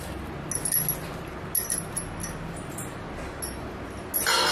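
Light metallic clinks of kitchen utensils: a few brief taps about one and two seconds in, then a louder, ringing clatter near the end.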